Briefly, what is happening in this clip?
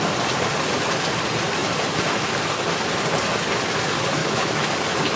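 Small waterfall pouring from a stone wall into a hot-spring pool, a steady splashing rush of water.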